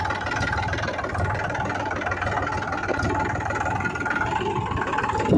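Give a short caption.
Mahindra 265 DI tractor's three-cylinder diesel engine running steadily.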